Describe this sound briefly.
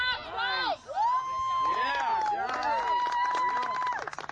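Excited shouting and cheering from several overlapping voices, many of them high-pitched children's.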